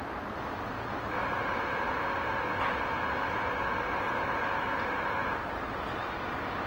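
Electric locomotive standing at a station platform, with a steady rumble and hum. From about a second in until about five and a half seconds, a steady high whine of several tones sounds over it, then stops abruptly.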